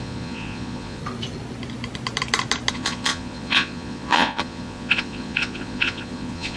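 A small plastic pump bottle of skincare product being handled and pumped. A quick run of light plastic clicks comes first. Two sharper pump clicks follow about three and a half and four and a half seconds in, the second the loudest, then a few lighter clicks.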